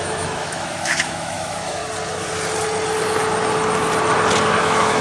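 A steady engine drone from a running motor, growing louder through the second half, with a short click a little over half a second in.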